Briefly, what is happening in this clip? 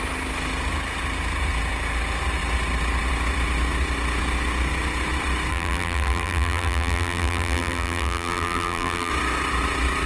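Sodi rental go-kart's small engine running under throttle, its pitch rising and falling as the kart speeds up and slows, with a heavy rumble of wind on the microphone.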